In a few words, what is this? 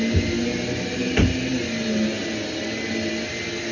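vacuum cleaner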